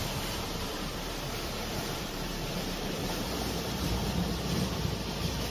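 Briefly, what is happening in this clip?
Sea waves washing against rocks, with wind on the microphone.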